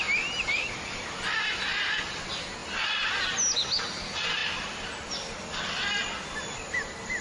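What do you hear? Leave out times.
Mixed birdsong: many different birds chirping and whistling in short, varied calls.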